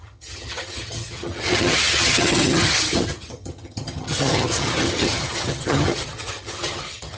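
Styrofoam packing blocks scraping and rubbing against cardboard and each other as they are lifted out of a shipping box. There is a loud, scratchy rustle about one and a half seconds in, then fainter rubbing and light knocks.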